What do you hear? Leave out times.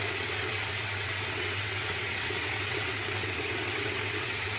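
Vibratory bowl feeder running: a steady low electromagnetic hum with the continuous rattle of small metal parts shaking along the bowl's spiral track.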